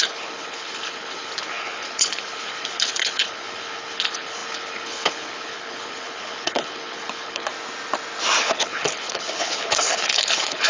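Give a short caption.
Clear plastic shrink-wrap being worked off a cardboard trading-card box.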